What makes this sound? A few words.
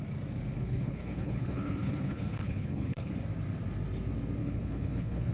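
traffic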